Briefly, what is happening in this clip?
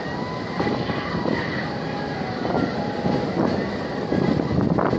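Wind buffeting the microphone in irregular gusts over a steady hiss of wind and harbour water.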